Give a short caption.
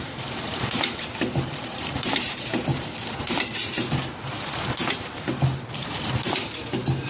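Vertical form-fill-seal packing machine with a measuring-cup filler running.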